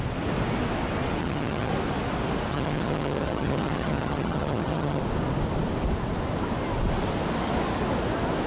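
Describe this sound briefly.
Ocean surf breaking and washing up the beach in a steady rush, with wind on the microphone and faint voices of people nearby.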